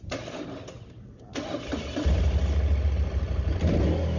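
Moto Guzzi Stelvio 1200 8V's air-cooled V-twin being started: the starter cranks it for a couple of seconds, then it fires and settles into a steady idle, slightly louder near the end.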